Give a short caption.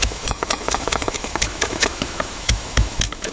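A blade carving and cleaning up a freshly cut birch stake, making irregular clicks and short scrapes as shavings come off the wood.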